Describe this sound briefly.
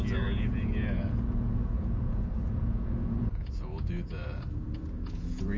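BMW M2 Competition's twin-turbo straight-six heard from inside the cabin while driving: a steady engine drone over deep road rumble.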